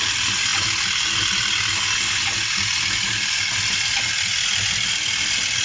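Effervescent tablet tube packaging machine running steadily: a constant mechanical hiss and clatter with a repeating low pulse.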